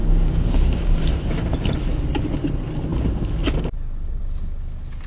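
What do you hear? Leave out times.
Off-road vehicle driving over rough, rutted ground, heard from inside the cabin: engine rumble mixed with rattles and knocks.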